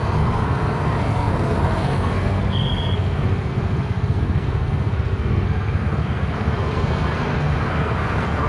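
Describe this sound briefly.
Steady road traffic: motorcycles, cars and small pickup trucks passing with a continuous engine rumble and tyre noise.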